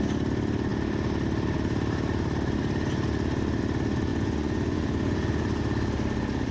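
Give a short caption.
Motorcycle engine running steadily, heard from on the moving sidecar rig.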